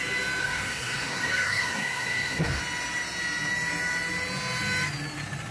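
A steady, high-pitched motor whine with several tones over a mechanical hum; it stops about four and a half seconds in. One sharp knock sounds about halfway through.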